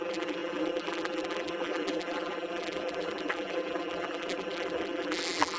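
TIG welding a cap onto a piece of square steel tube: the arc's steady hiss over a constant hum.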